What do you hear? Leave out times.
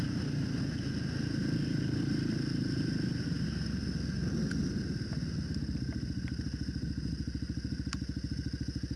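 A 2008 Kawasaki KLR 650's single-cylinder four-stroke engine running under way on a dirt road. Its note shifts several times as the speed changes, under a steady hiss of wind.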